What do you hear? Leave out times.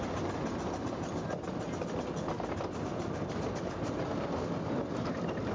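Cagney miniature train running along its track: a steady rumble from the riding car with rapid clicking of the wheels on the rails.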